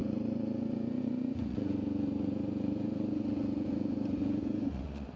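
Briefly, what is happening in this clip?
Motorcycle engine under way.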